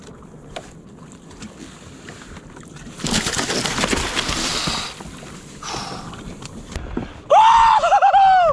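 A small tuna thrashing and splashing at the surface beside a jet ski as it is pulled in: a loud splash lasting about two seconds, starting about three seconds in, over steady wind and water noise. Near the end a man lets out a long, loud, excited yell.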